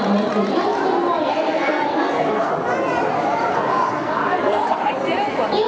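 Crowd chatter: many people talking at once, with overlapping voices and no single speaker standing out.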